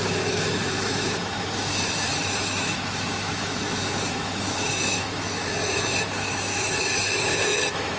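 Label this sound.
wood lathe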